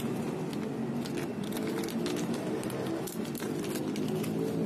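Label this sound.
plastic bag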